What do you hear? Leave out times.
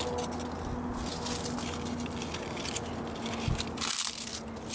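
Dry leaves and fig-tree branches rustling and crackling as ripe figs are picked by hand.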